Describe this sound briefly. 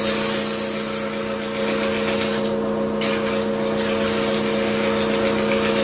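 Kitchen knife being ground on a motor-driven rotating whetstone.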